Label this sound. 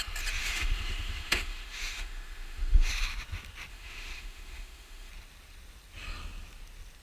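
motorcycle starter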